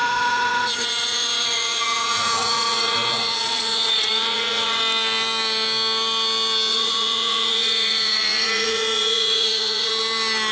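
Voto 21V cordless brushless wood planer running at full speed with a steady high whine. About half a second in, its blades start cutting into an oak board at a deeper depth setting, and a rough shaving noise joins the whine for the rest of the pass.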